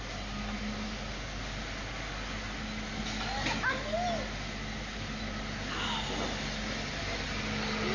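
Steady low hum of supermarket refrigeration and ventilation, with a child's short vocal sounds rising and falling about halfway through.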